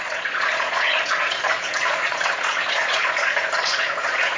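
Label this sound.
water fountain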